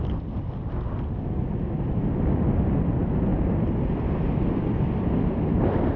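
Wind buffeting a GoPro's microphone on a moving bicycle: a loud, steady, low rumble.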